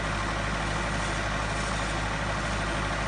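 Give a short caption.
Steady, unchanging machinery drone with several constant tones and a hiss over it, from the high-pressure water pumping and live substation equipment while a water jet washes the insulators.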